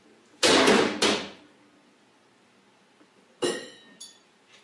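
Kitchen cupboard doors being banged hard: two loud bangs in quick succession about half a second in, then a sharper knock with a brief ringing about three and a half seconds in, and a lighter knock just after.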